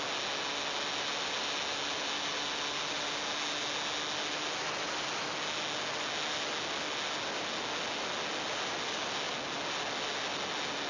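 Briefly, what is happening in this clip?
Steady rushing of air over the onboard camera of an RC model plane in flight, with a faint low hum that wavers slightly in pitch.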